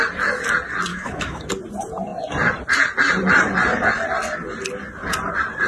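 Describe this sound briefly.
Close-miked chewing of crisp vegetables: repeated crunches and wet mouth sounds as bites of pepper, broccoli and lettuce stem are eaten.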